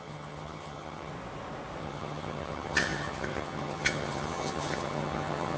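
Dampened cloth rag rubbing over a painted plastic grill, a soft steady scrubbing that slowly grows, with two light clicks about a second apart past the middle.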